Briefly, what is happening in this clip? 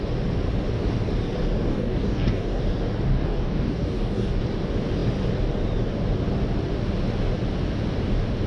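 Water pouring through a dam and churning as whitewater below it, a steady rush of noise, with wind rumbling on the microphone.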